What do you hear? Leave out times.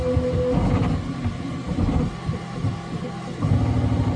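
Bambu Lab X1C 3D printer running a print: a steady hum.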